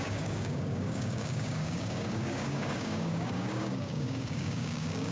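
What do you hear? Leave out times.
Several demolition derby pickup trucks' engines revving up and down over one another, with scattered bangs of the trucks crashing into each other.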